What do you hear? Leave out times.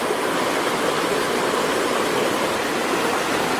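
Steady rush of a rocky stream flowing.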